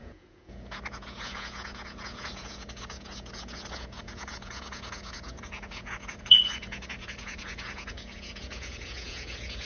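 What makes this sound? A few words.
marker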